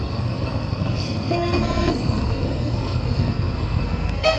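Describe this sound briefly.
Diesel engines of heavy trucks and a bus passing on a hairpin bend.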